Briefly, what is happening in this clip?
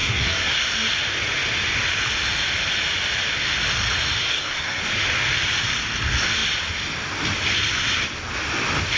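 Freefall wind rushing over the camera's microphone: a loud, steady rush of air noise with a low rumble beneath it.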